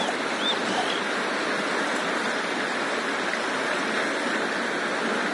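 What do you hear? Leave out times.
Steady splash and trickle of small sea ripples lapping against a paddleboard close by.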